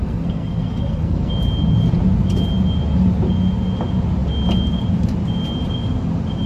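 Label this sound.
reversing alarm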